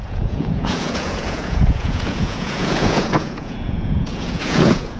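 Wind buffeting the microphone in a low rumble. From about half a second in, a loud crinkling hiss of plastic bags being handled and rummaged through, breaking off briefly twice.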